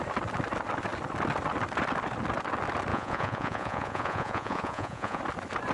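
Wind buffeting the microphone, over the steady rush of a moving ship's engine and churning wake water.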